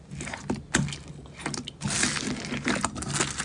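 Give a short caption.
Slime squeezed and kneaded by hand, crackling and crinkling.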